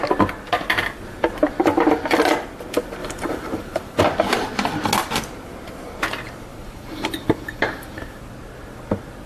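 Plastic lid worked off a tin of cocoa powder, then a measuring cup and spoon scooping in the powder: a scattered run of sharp clicks, knocks and scraping rustles that thin out near the end.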